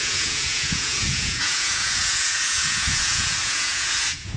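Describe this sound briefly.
LNER B12/3 4-6-0 steam locomotive blowing steam from its cylinder drain cocks.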